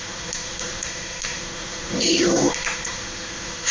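A handful of scattered computer keyboard keystrokes, single sharp clicks with irregular gaps, as code is typed.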